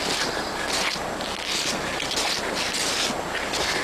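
Footsteps through dry leaf litter and brush, with irregular crackles and swishes of twigs and leaves.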